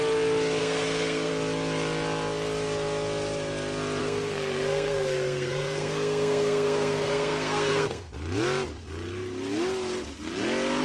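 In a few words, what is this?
buggy engine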